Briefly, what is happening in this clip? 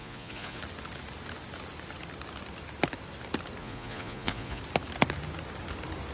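Steady rain, with sharp taps of single drops close by at irregular intervals.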